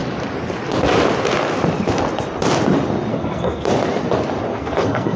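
Firecrackers and fireworks going off all around: several sharp bangs about a second apart over a continuous din of distant bursts and crackling.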